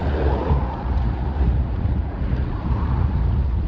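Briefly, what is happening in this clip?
Wind buffeting the microphone of a bicycle-mounted camera while riding along a road: a steady low rumble.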